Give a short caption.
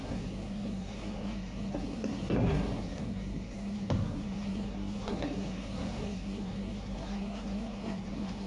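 Wooden spatula stirring and turning cooked saag greens in an earthenware pot, with a few scrapes and knocks against the pot.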